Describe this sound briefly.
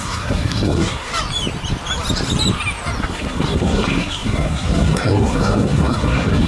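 A flock of Canada geese honking repeatedly, many short calls overlapping, over a low gusty rumble on the microphone.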